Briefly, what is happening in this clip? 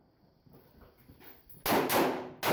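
AR-style semi-automatic rifle firing a string of shots under a tin barn roof, singles and quick pairs.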